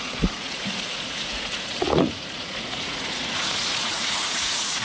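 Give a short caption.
Halved crayfish sizzling loudly in butter in a hot pan.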